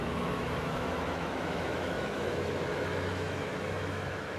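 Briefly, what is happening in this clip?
Stadler Regio-Shuttle RS1 diesel railcar passing over the level crossing.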